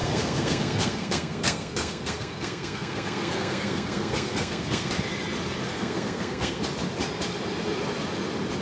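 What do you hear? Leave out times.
Freight train wagons rolling past at speed: a steady rumble with wheels clacking over the rail joints.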